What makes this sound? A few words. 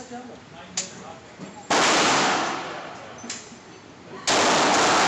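pistol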